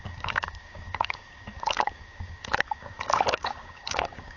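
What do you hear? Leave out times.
Lake water splashing and gurgling around a speargun-mounted camera as a freediver moves at the surface, with many short sharp splashes.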